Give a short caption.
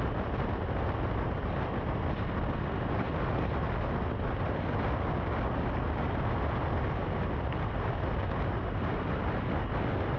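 Steady wind rush and road noise from a motorcycle riding at an even speed, heard through a bike-mounted action camera, with a heavy low rumble underneath.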